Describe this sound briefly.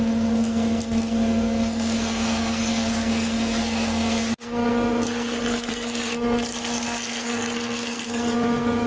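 Woodworking jointer (surface planer) running with a steady motor hum while a wooden cue blank is fed over its spinning cutter head, the blades shaving the wood with an uneven cutting noise.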